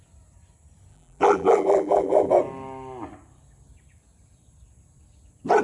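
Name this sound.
dog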